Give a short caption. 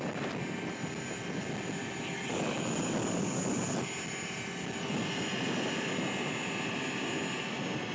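LAV-25 eight-wheeled armored vehicle driving fast on a dirt road, heard from the open turret hatch: its diesel engine running hard under load.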